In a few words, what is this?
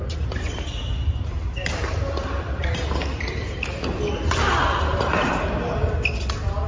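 badminton racket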